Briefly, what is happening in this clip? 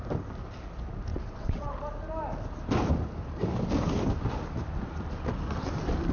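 Large cardboard motorcycle crate being pulled open by hand.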